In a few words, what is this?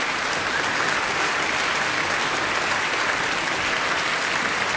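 audience applause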